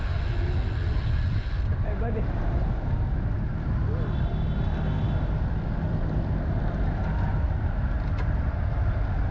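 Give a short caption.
Steady wind rumble on the camera's microphone while cycling at speed through city traffic, with street and traffic noise underneath and brief bursts of hiss.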